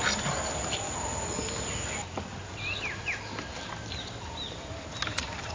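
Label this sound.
birds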